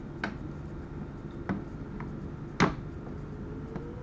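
Inside an electric train's driver's cab: a steady low rumble with scattered sharp clicks and rattles, the loudest nearly three seconds in. Near the end a faint whine starts rising steadily in pitch.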